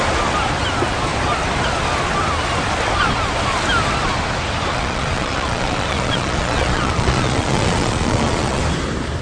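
Calm sea washing gently over a rocky shore at low tide: a steady hiss of water, with many short faint chirps above it. The high part of the sound thins out near the end.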